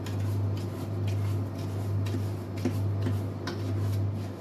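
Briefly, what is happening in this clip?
A spoon stirring and scraping dry semolina as it toasts in a stainless steel pot, a dry rasping rustle with repeated strokes. Under it runs the steady low hum of the induction hob working at full power, pulsing regularly.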